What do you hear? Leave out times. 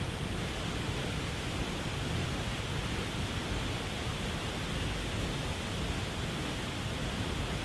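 Waterfall pouring over a dam: a steady, unbroken rush of falling and splashing water.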